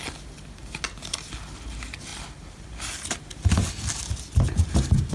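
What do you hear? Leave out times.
Topps baseball cards being slid and flicked one at a time from hand to hand, a faint run of scattered ticks and papery rustles.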